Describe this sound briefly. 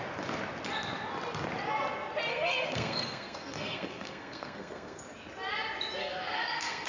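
Live basketball game sounds in an echoing gym: a basketball bouncing on the hardwood court amid sharp knocks and short squeaks of play, with people shouting and calling out throughout.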